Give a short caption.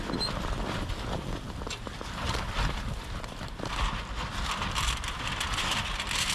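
Gale-force wind buffeting a Hilleberg Nallo 2 tent, heard from inside: a steady low rumble of wind with the flysheet flapping in rapid, irregular slaps.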